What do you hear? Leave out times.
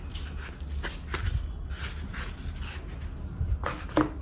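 EPP foam airframe parts being trimmed with a snap-off utility knife and handled: scattered scrapes, creaks and clicks.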